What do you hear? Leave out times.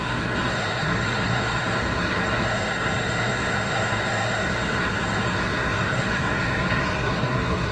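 Steam locomotive running.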